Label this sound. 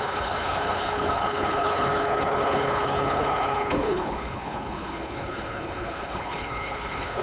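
robot vacuum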